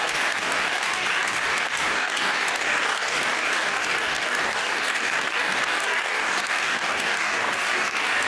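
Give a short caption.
Audience applauding: a long, steady round of clapping that keeps up without a break.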